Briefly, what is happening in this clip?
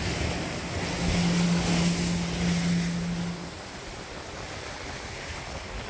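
Wind and rushing water as a Farr 30 racing sailboat sails fast downwind through breaking waves, the noise swelling and easing as it surges.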